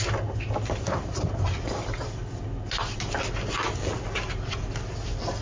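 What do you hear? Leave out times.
Paper rustling as a glossy magazine booklet is opened and its pages are unfolded and turned: several short crinkles spread through, over a steady low hum.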